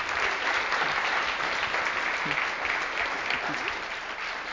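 Audience applauding: a dense, steady patter of many hands clapping that eases slightly toward the end.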